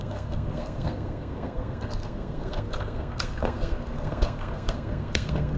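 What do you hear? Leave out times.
Loud chewing and biting of food (fried fish and boiled string beans eaten by hand), with many small clicks and smacks of the mouth throughout.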